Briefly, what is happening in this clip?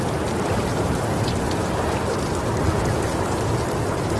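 A steady hiss like falling rain, with scattered faint ticks, holding level throughout.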